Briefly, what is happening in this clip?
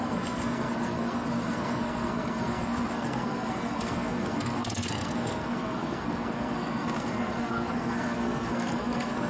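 A steady low hum in the workshop throughout, with a few light clicks and knocks of metal parts being handled.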